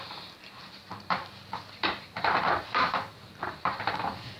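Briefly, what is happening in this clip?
Pizza dough being pressed and spread by hand in round pizza pans, with irregular knocks and clatters of the pans against the table.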